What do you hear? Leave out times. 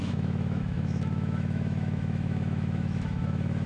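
Small engine of a motorized mulch cart idling steadily, with a low, even hum.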